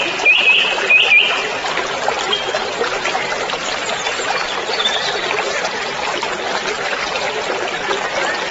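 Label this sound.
chirping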